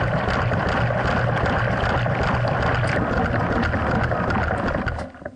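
Water rushing and churning inside a washing machine tub, heard from within the tub, over a steady low hum; the noise dies away about four and a half seconds in to near silence.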